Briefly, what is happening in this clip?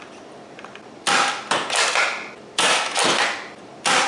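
Nerf Star Wars Stormtrooper blaster, a front-loading spring-powered toy, being primed with its slide and fired over and over: a run of sharp plastic clacks.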